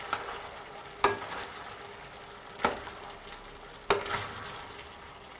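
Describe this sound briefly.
A metal spoon stirring chopped vegetables and tomatoes in a stainless steel pot, with irregular clinks and scrapes against the pot's sides over a steady sizzle of frying.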